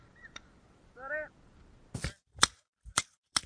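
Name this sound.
paintball marker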